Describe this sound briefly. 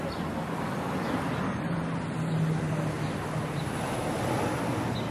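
Urban neighbourhood ambience: a steady hum of distant road traffic.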